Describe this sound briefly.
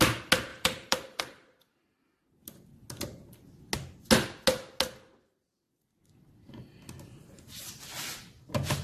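Hand tools on the crankcases of a Triumph 650 engine, working the case fasteners loose.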